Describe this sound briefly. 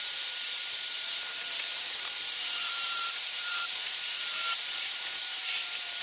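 Angle grinder fitted with a sanding disc, running with a steady high whine and a hiss as it sands wood.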